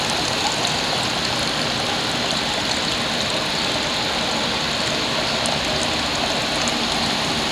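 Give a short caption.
Water falling and trickling steadily down a small faux tree-stump garden fountain.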